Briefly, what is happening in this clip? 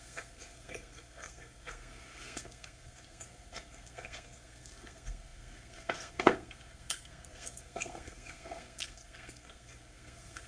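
Close-miked chewing and wet mouth sounds of someone eating, with many small scattered clicks.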